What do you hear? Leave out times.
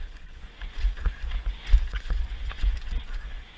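Mountain bike riding fast down a rocky dirt trail, heard from a rider-mounted action camera: wind buffets the microphone in a low rumble over the hiss of the tyres on the trail, with the bike rattling and knocking sharply over bumps.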